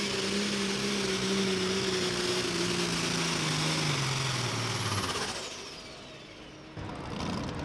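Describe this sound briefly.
Turbocharged diesel Pro Farm pulling tractor at full throttle dragging the sled, engine and high turbo whistle loud and steady.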